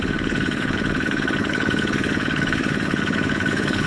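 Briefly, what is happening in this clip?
Two-wheel walking tractor's single-cylinder diesel engine chugging steadily as it pulls a loaded trailer.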